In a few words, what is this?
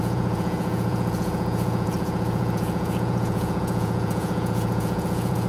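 motor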